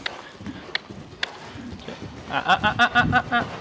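Racehorse cantering on a lunge line over a sand arena surface, its hoofbeats faint and soft. About two and a half seconds in, a fluttering, voice-like sound lasts about a second.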